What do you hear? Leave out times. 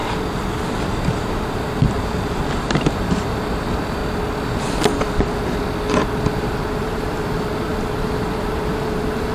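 Steady background hiss with a faint steady hum, broken by a few scattered sharp clicks.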